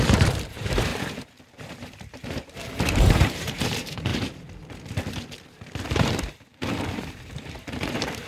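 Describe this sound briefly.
Full-suspension mountain bike ridden fast on a forest dirt trail: tyres crunching and skidding over dirt, stones and leaf litter, broken by sharp cracks and knocks over bumps. The noise swells and fades again and again as the bike passes.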